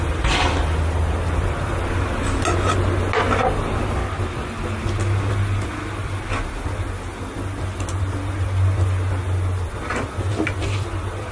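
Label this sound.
metal tray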